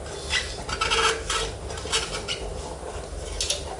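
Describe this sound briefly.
Rubber scooter tyre being worked back onto its wheel rim by hand: irregular rubbing and scraping of rubber against the rim.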